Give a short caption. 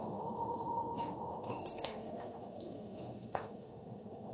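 Egg bondas deep-frying in hot oil with a soft, steady sizzle, and a scattering of light clicks and taps as a wire skimmer turns them against the metal pan.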